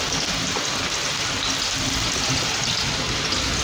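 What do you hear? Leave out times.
Chopped onion and ginger-garlic paste sizzling steadily in hot oil in a wok, the sautéing of the aromatics.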